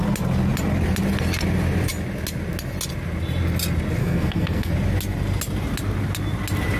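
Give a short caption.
Hand hammer striking a steel knife blade on a steel block anvil.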